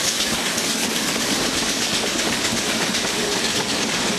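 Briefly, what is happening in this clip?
Two steam locomotives, Quincy Railroad #2 and Robert Dollar Co. #3, working a train past with steady exhaust and rail noise.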